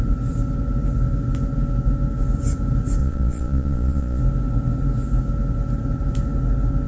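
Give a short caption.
Steady room tone.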